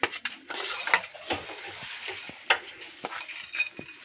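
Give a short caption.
Metal cutlery clinking and scraping against plates and a metal frying pan as people eat.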